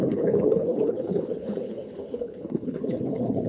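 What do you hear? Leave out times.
Scuba diver's regulator breathing heard underwater through an action camera's waterproof housing: a muffled, steady rumble that swells in slow cycles.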